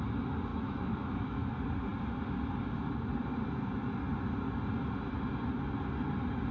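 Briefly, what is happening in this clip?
Pink noise played through a single 15-inch CBS Fusion subwoofer box driven with no crossover: a loud, steady rushing rumble, heaviest in the bass. With no low-pass filter, the box's mid-lows and mids leak through as well.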